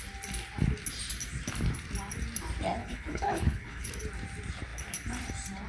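Chihuahua puppies playing, faint: a couple of short whimpering calls about halfway through, among light scuffling and small knocks of paws and toys.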